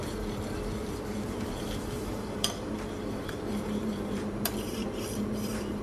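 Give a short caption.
A metal spoon stirring warm agar-set basil liquid in a small stainless steel saucepan, with a few light clinks of the spoon against the pan, over a steady low hum. The liquid is cooling and just starting to thicken.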